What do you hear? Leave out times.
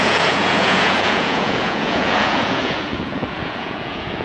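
Airbus A400M Atlas's four turboprop engines and propellers droning as it passes overhead.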